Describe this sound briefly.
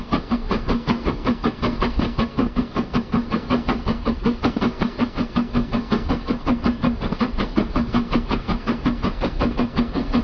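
Railway locomotive running with a rapid, even beat over a steady hum.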